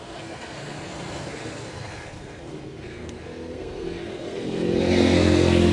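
A motor vehicle's engine passing by. It builds slowly and is loudest over the last two seconds, with a steady engine note.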